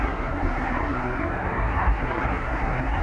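A car passing close by on the street: a steady, loud rush of tyre and engine noise with a deep rumble.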